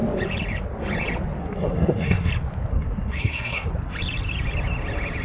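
Penn Clash 4000 spinning reel's drag buzzing in short spurts, then in one longer pull near the end, as a hooked striped bass takes line, over steady wind noise.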